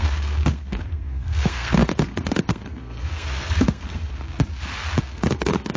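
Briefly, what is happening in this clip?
Fireworks display: aerial shells bursting in quick runs of sharp bangs, with stretches of hissing crackle from the bursting stars between them. A steady low rumble runs underneath.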